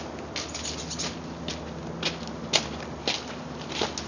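Footsteps on stone garden steps, a sharp step about every half second, with a brief high bird chirp about a second in over a steady low hum.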